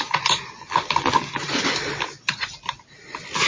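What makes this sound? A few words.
Allen key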